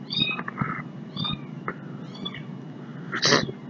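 A cat meowing faintly: three short, high-pitched mews about a second apart. A short breathy noise comes near the end.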